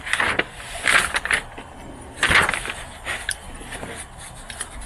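Paper notebook being handled: several short rustles and scuffs as its pages are turned and it is slid aside, the loudest about two and a half seconds in.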